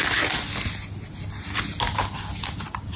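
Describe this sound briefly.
Paper banknotes and a plastic binder envelope being handled: faint rustling and crinkling with a few sharp clicks.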